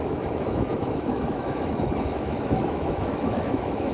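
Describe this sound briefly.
Passenger train running at speed, heard from an open carriage window: a steady rumble of wheels on the rails.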